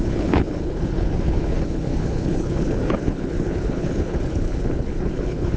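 Motorcycle riding at a steady pace: a constant engine drone under a heavy low rumble of wind on the microphone, with two brief ticks about a second and three seconds in.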